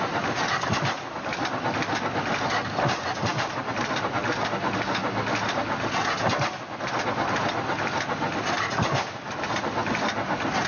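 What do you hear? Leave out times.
Early Hart-Parr tractor's two-cylinder engine running, its exhaust firing in sharp, unevenly spaced beats.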